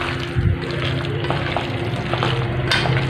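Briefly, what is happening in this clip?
Hand squishing and mixing raw chicken pieces in a wet spice paste in a stainless steel bowl.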